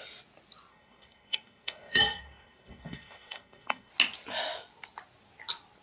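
A short slurp of noodles, then a sharp clink about one and a half seconds in, the loudest sound, followed by scattered clicks and a brief crinkle of a plastic water bottle being opened before a drink.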